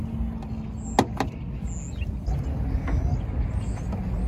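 Plastic push-pin clips and the upper radiator cover of a 2016 Ford Mustang snapping loose as they are pried off by hand: two sharp snaps in quick succession about a second in, over a low steady rumble.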